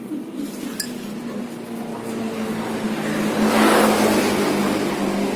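A motor vehicle going past on the road, its noise swelling to a peak about three and a half seconds in and then fading, over a steady low engine hum.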